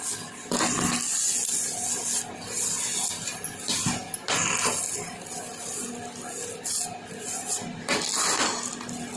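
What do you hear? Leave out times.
Metal spatula scraping and knocking against a metal pan while stirring thick besan ladoo mixture, in irregular strokes.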